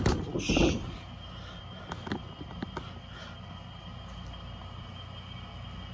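Cardboard toy box and its plastic packaging being handled: several sharp knocks and a brief rustle in the first second, then a few faint clicks over quiet room noise.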